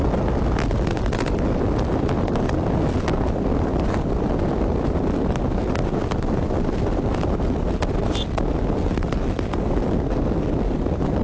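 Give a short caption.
A freshly oil-serviced Honda CBR motorcycle pulling away.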